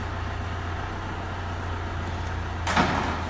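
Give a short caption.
Hyundai Sonata NF's 2.0-litre D4EA four-cylinder turbodiesel idling steadily, heard from inside the cabin.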